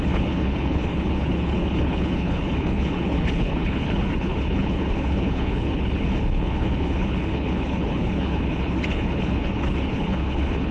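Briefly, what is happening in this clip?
Steady engine drone and tyre and road noise of a car driving on a snowy road, picked up by a dashcam inside the cabin, with a heavy low rumble throughout.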